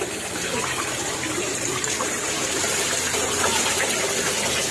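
Water running steadily from an outdoor tap into a plastic basin.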